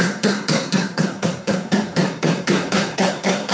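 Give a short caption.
Small hammer tapping a 3 mm pin into a wildebeest skeleton's atlas bone, a tight fit.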